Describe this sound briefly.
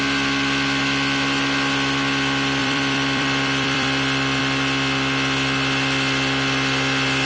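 Outboard motor running at steady high speed, driving the boat: a constant hum that holds one pitch, over a hiss of spray from the wake.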